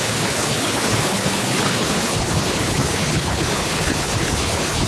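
Rushing ocean water and breaking surf: a steady wash of noise that grows deeper about two seconds in.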